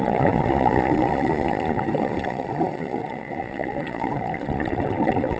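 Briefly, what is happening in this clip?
Scuba divers' exhaled bubbles gurgling and rumbling underwater, heard muffled through a GoPro Hero 2's waterproof housing.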